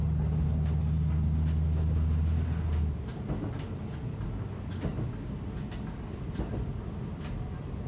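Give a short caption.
Diesel railcar's engine running under power, heard from inside the front of the car as a steady low drone.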